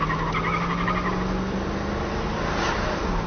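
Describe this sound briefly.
Inside the cabin of a 1973 Mercury Marquis Brougham on the move: low, steady engine and road rumble.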